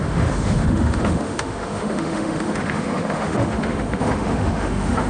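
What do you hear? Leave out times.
JCB backhoe loader's diesel engine running steadily while it digs into the hillside.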